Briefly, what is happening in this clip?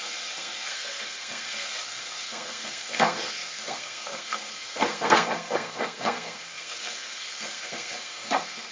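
Onion-tomato masala sizzling in hot vanaspati fat in a metal pot while a wooden spatula stirs it, scraping and knocking against the pot now and then.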